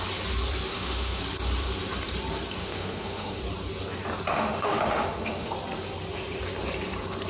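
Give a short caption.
Pea-stuffed kochuri deep-frying in hot oil in a kadai: a steady sizzle and bubbling as oil is spooned over the frying dough with a wire skimmer.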